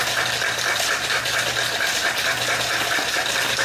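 Ice rattling and crashing inside a stainless steel cobbler cocktail shaker, shaken hard in a fast, even rhythm to chill and dilute a mixed drink.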